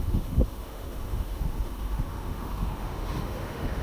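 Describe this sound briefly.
Wind rumbling on the microphone of a camera riding along on a moving bicycle.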